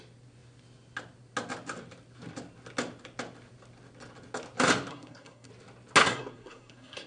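Screwdriver backing out screws from the sheet-metal support rails of a furnace blower assembly: faint clicks and scrapes of metal handling, with two louder scuffs about four and a half and six seconds in.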